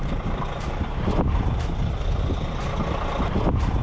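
HGV lorry's diesel engine running as the truck creeps forward at low speed, with a light ticking about twice a second.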